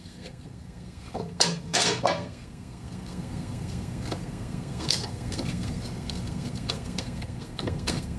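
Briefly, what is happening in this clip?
Light clicks and knocks of metal parts being handled.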